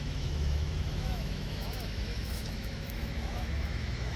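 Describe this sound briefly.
Steady low rumble of vehicle engines and road traffic.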